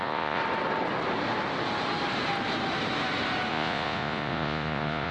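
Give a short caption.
Air Canada Boeing 777's twin GE90 jet engines at high power on the takeoff roll: a loud, steady rush with a whine that slides slowly down in pitch as the airliner passes and runs away down the runway.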